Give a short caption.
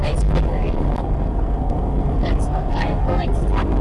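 Loud, steady rumble of a moving car's road and engine noise heard from inside the cabin, with a person's voice talking under it and drowned out.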